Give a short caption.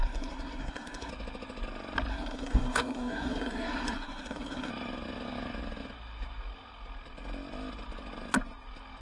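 Off-road enduro motorcycle engine running over rough ground, its note rising and falling with the throttle. A few sharp knocks come through.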